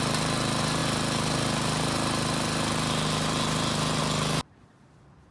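Gas-powered rototiller's small engine running steadily as the tines churn through grass and sod. It cuts off suddenly about four and a half seconds in, leaving faint outdoor background with a short bird chirp near the end.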